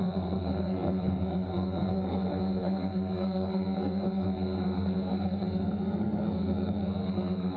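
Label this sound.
drone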